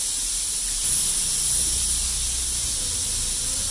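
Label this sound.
lathe chuck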